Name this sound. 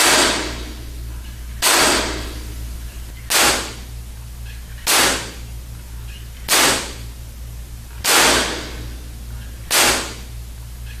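clap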